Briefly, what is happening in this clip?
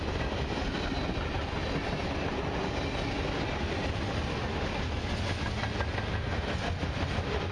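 Freight cars of a long freight train rolling past: tank cars, boxcars and lumber-laden flatcars, with a steady, heavy rumble of steel wheels on rail and the clickety-clack of wheels over the rail joints.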